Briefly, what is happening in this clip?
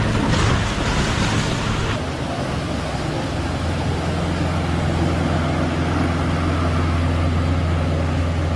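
Tour boat engines running with a steady low drone over the hiss and wash of their wake.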